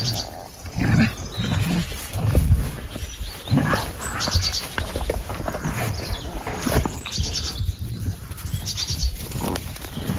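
Soft footsteps and brushing through grass, with young puppies giving small squeaks and whimpers as they scamper along.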